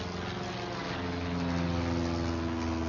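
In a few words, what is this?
aircraft engine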